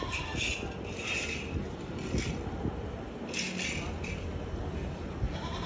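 Livestock in a cattle pen bleating in several short calls, with a few dull low knocks underneath.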